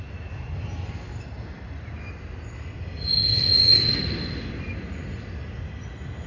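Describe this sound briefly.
BNSF double-stack intermodal freight train rolling past, its cars rumbling steadily over the rails.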